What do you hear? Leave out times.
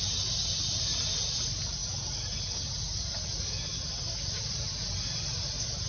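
Steady high-pitched insect drone, a continuous thin whine over a hiss, with a low rumble underneath.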